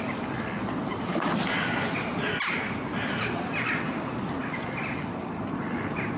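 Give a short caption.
Park birds calling: scattered short calls over a steady outdoor background.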